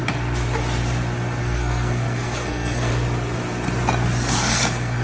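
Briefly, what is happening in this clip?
A steady low machine hum with occasional light clicks and knocks over it.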